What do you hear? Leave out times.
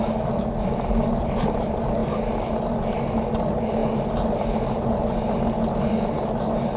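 Wind rushing over a handlebar-mounted camera's microphone on a moving road bike, over a steady hum of tyres rolling on asphalt.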